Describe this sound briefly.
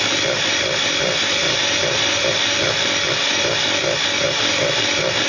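Electric hand mixer running steadily at speed, its twin beaters churning cream cheese batter in a bowl with a steady high motor whine.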